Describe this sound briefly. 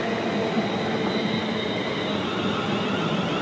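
Siemens Class 350 Desiro electric multiple unit running past close by: wheel-on-rail noise and the whine of its electric traction equipment.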